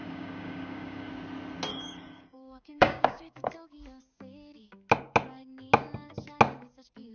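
Oven running with a steady hum, then a single bright ding about one and a half seconds in as the hum stops. After that comes a quick series of sharp clinks and knocks, with short pitched notes between them.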